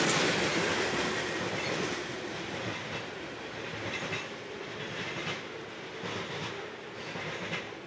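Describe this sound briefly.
Covered hopper cars of a freight grain train rolling past, their wheels clattering over the rails.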